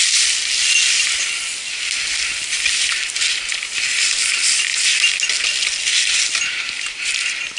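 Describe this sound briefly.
Mountain bike tyres rolling through a thick layer of dry fallen leaves.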